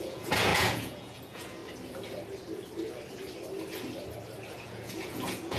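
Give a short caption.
Water being used at a kitchen sink.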